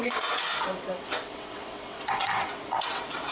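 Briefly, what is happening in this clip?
Dried red chillies frying in hot oil in a stainless steel pan, with a light sizzle under repeated sharp clicks and scrapes of a metal slotted spoon stirring against the pan.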